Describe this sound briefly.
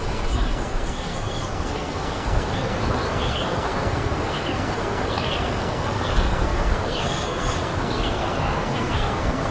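Marsh and pond ambience: a steady rushing hiss with small birds chirping and whistling throughout.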